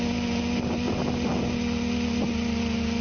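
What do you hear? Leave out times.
A quadcopter's four brushless motors spinning 10x5-inch propellers, heard from a camera mounted on the frame: a steady, pitched buzz.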